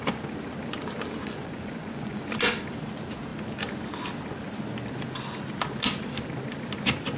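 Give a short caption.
Irregular clicks and clacks of a BRS-99 carbine's metal and plastic parts being handled and fitted together, including its steel-rod folding stock and buttplate. A few sharper clacks stand out.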